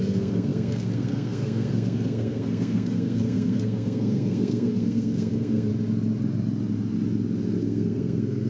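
An engine running steadily with an even, low hum.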